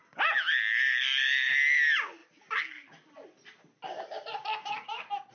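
A toddler's long, high-pitched scream mixed with a small dog's short, sharp barks and yips. Near the end comes a quick run of short choppy cries, then more yelps.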